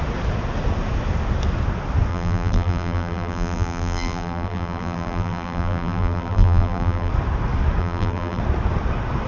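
Wind rushing over the microphone of a moving bicycle, a steady low rumble, with a few faint clicks and a brief high-pitched ringing about three and a half seconds in.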